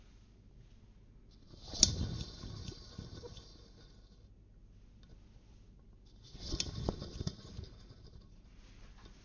Rolling Globe
globe, house